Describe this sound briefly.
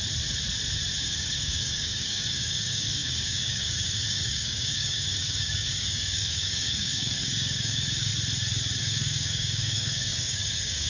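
A loud, steady insect chorus that holds several high pitches unchanged throughout, over a constant low rumble.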